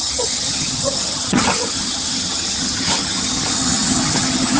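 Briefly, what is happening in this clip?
A metal shovel digging and scraping into loose soil, with a few sharp strikes, over a steady high hiss.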